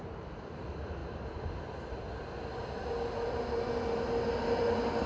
Soundscapes > Urban
A tram passing the recorder in a roundabout. The sound of the tram accelerating can be heard. Recorded on a Samsung Galaxy A54 5G. The recording was made during a windy and rainy afternoon in Tampere.
city, accelerating, tram